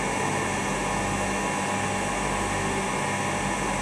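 Steady, unchanging machine hum and hiss.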